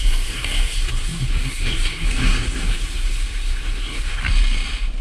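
Wind rumbling on the microphone of a camera moving downhill, over the steady hiss of sliding on packed snow, with a few faint ticks.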